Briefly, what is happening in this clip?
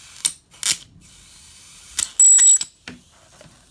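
A high-voltage generator driving a fluorescent tube, switched on in about ten short bursts. Each burst is a steady high-pitched whine with crackling from the arcing.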